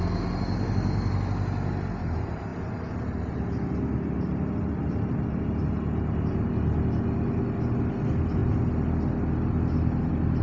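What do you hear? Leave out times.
Diesel engine of a double-decker bus, with its engine-driven air compressor, running as heard inside the passenger saloon.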